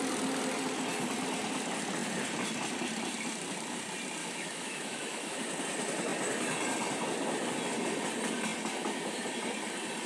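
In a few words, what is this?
train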